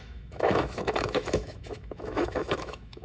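Rough agate nodules knocking and rattling against each other in a plastic tub as one stone is put back and another picked out: a loud clack just after the start, then two spells of clattering clicks.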